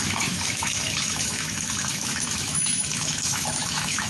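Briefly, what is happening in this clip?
Steady monsoon rain falling, a continuous hiss dotted with many small drop patters.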